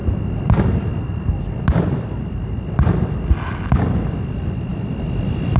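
Aerial firework shells bursting: sharp bangs roughly once a second, five in all, the last a quick double bang near the end.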